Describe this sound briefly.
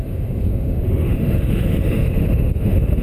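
Wind buffeting a camera microphone in flight under a paraglider.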